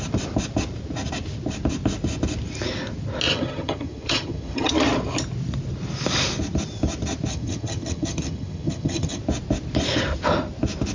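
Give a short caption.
Pastel pencil scratching on sketch paper in short strokes, faint.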